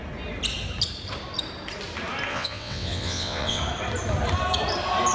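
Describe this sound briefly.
Basketball game in a gym.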